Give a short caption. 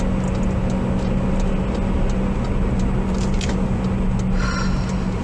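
Car cabin noise while driving, with a steady low hum and the even ticking of a turn-signal indicator.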